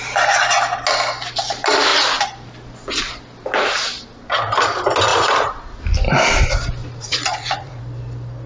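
Metal spoons scraping and clinking against a stainless steel saucepan and against each other as thick cream is scraped off them: a string of irregular scrapes and sharp clinks.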